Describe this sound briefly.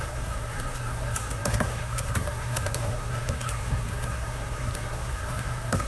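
Typing on a computer keyboard: scattered, irregular key clicks over a steady low hum.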